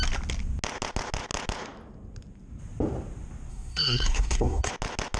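Shot-timer start beep followed by a rapid string of about six pistol shots. A second beep comes about three and a half seconds in, followed by another string of about six shots near the end.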